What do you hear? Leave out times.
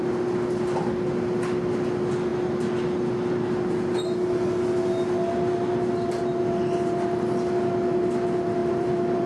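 Commercial laundry machinery running: a Speed Queen 125 lb washer-extractor tumbling heavy entry mats through sudsy wash water, with clothes dryers running alongside. A steady hum with faint clicks and knocks.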